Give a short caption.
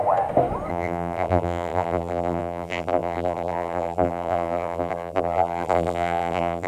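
Spider amusement ride running: the ride car rattles and clanks steadily as it spins, with many sharp knocks scattered through, and voices underneath.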